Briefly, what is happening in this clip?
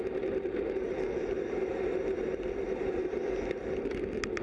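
Steady rush of wind and road noise at a racing cyclist's GoPro Hero 3+ at speed.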